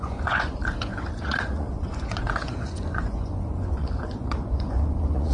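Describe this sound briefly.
Tibetan mastiff mother and puppies play-fighting: scuffling, mouthing and play-biting sounds with scattered clicks and a few brief sharper noises.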